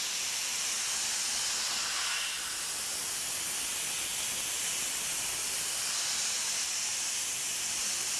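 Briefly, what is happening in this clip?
Harbor Freight 40 lb pressurized abrasive blaster spraying glass-bead media at about 90 PSI from a hand-held nozzle: a steady, ridiculously loud hiss of air and abrasive. The media flow is turned down so the air pressure stays high, the blaster working properly.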